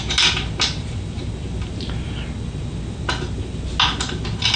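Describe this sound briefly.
Irregular light metallic clicks and clinks of a hex key working the screws of an Ender 3 Pro's Y-axis belt tensioner as it is tightened back down, with uneven gaps between them.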